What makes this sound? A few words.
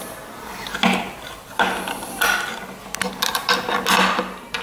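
banana plugs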